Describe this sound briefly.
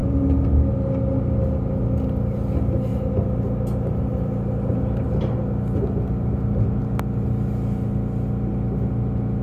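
Chiba Urban Monorail Type 0 suspended monorail running, heard inside the driver's cab: a steady mechanical hum with several steady motor tones, and a few sharp clicks.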